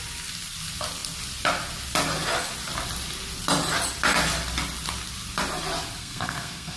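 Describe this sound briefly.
Chopped onions, green chillies and whole spices sizzling in hot oil in a non-stick pan, with a steady sizzle throughout.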